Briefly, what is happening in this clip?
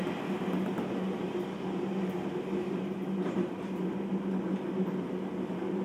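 Interior running sound of a Keio 1000 series electric train with a Toyo IGBT-VVVF inverter, heard from inside the car between stations. A steady rumble of wheels and motors, with a few clicks as the wheels cross rail joints.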